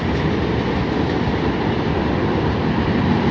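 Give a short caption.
Mixed freight train rolling past, its hopper and tank cars giving a steady rumble and wheel noise that grows gradually louder.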